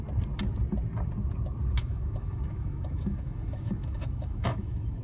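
Car cabin noise while driving slowly in traffic: a steady low engine and road rumble, with a few sharp clicks, the loudest about two seconds in and near the end.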